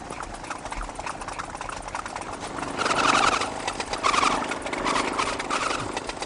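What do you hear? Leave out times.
Small two-stroke engine of a VéloSoleX-style moped running with a fast, quiet puttering tick.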